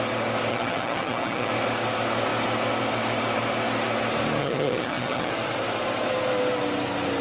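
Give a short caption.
Wood lathe running at high speed with a steady motor hum and whine, as a cloth is held against the spinning goblet to burnish a shellac-wax friction finish.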